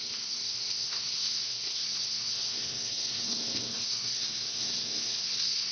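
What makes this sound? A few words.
water spray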